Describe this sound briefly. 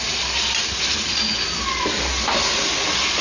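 Chopped onions, green chillies, tomato, capsicum and mint leaves sizzling as they fry in oil, stirred with a spatula that scrapes and clicks against the pan.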